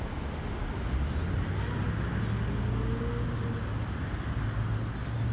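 Street traffic, with a motor vehicle's engine hum close by that grows louder about a second in and eases off near the end.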